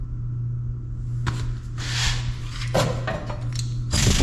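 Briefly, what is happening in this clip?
Steel blocks clinking against each other and the bearing stack as they are set in a shop press.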